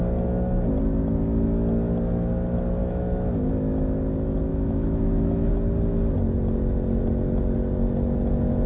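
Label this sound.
car engine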